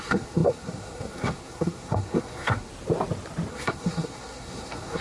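Oracle cards being drawn from a fanned deck and laid down on a cloth: faint, irregular soft taps and clicks of card against card.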